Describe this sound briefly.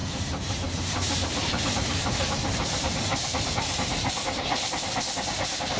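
15-inch gauge steam locomotive blowing off steam in a loud, steady hiss.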